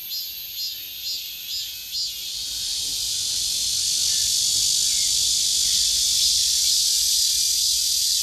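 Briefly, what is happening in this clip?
Min-min cicada (Hyalessa maculaticollis) singing loudly.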